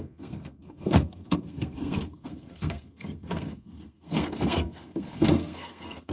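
A car's power-window motor and metal regulator rail being slid out through the door's inner panel opening, scraping and knocking against the sheet metal in a run of irregular rubs and bumps.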